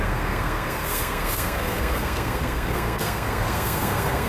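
Steady rumble of road traffic, with a single sharp click about two and a half seconds in.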